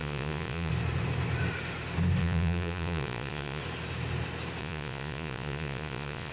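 Toyota LandCruiser 80 series engine running at low revs as the truck crawls over a rutted off-road track, with a brief surge in revs a little over two seconds in.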